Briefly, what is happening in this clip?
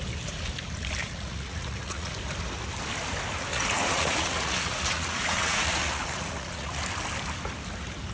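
Small lake waves lapping and splashing against shoreline rocks.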